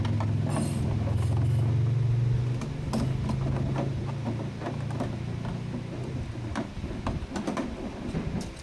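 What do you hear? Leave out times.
Clear plastic blister packaging being handled: scattered crinkles, clicks and rustles of stiff plastic.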